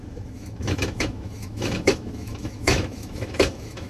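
Hand pump of a Petromax 829 kerosene lantern being worked to pressurize the fuel fount: a series of short clicking strokes, about one to two a second.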